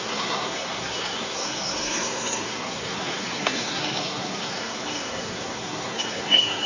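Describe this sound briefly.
Birds singing.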